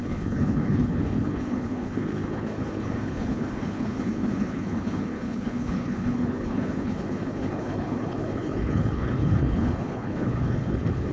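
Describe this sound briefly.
MRF 140 RC pit bike's 140 cc single-cylinder four-stroke engine running at steady revs under way. It gives a few brief throttle surges.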